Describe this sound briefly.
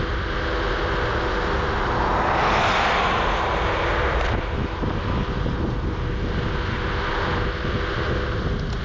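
Electric scooter riding along: a steady whine of several tones from its motors that drifts slowly in pitch, over a continuous low rumble of wind and road.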